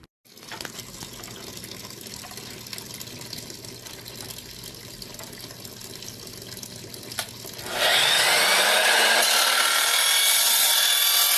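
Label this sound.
miter saw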